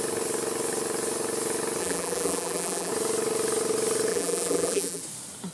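Model V4 double-acting oscillating engine running fast on compressed air: a steady whirring hum with a hiss of exhausting air. Near the end the running dies away within about a second.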